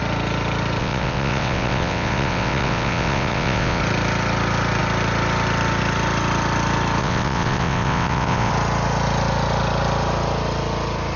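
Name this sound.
riding mower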